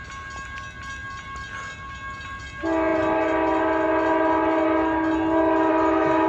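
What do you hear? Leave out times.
Amtrak P42DC locomotive air horn sounding a series of long chord blasts, broken by short gaps, as a triple-headed passenger train approaches.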